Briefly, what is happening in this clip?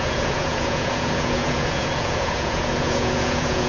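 Steady background hiss with a faint, constant hum underneath: room tone, with no distinct sound events.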